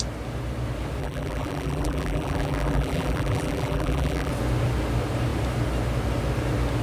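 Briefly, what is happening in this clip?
Steady low mechanical hum and rumble.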